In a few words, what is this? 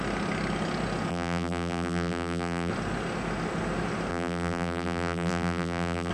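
outboard motor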